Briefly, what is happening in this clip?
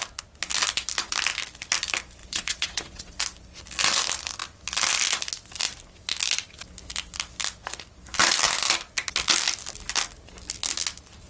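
Hand-made clay macarons being squeezed and torn apart in the hands, the dried clay crust cracking with crisp crackles and crunches in quick, irregular clusters.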